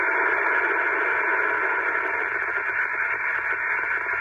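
Steady FM static hiss from a Yaesu FT-450D transceiver's speaker on the 10-meter FM band, with no voice coming through. The band is fluctuating, so the other station's signal is fading into noise.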